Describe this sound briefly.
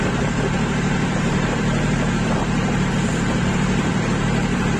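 Motorboat engine running steadily under way, a constant low hum.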